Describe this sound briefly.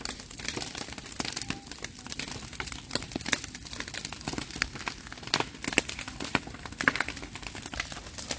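Dry grass and straw burning, crackling with many irregular sharp pops and snaps.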